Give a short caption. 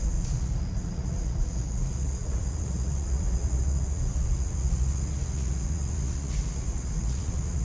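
Steady, high-pitched chirring of insects in the background, with a low steady hum underneath.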